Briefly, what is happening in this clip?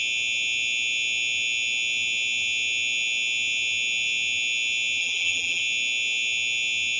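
Simplex fire alarm horn-strobe sounding a continuous, steady, high-pitched alarm tone without pulsing.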